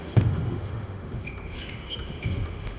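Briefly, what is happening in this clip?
Table tennis ball being struck and bouncing on the table during a doubles rally.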